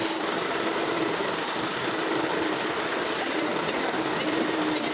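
Industrial wet-and-dry vacuum cleaner running, its hose nozzle sucking up water from wet pavement: a steady rush of air with a low hum that fades in and out.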